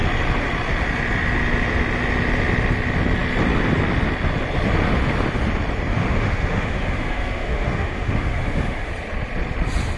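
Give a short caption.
BMW GS Adventure motorcycle engine running under way.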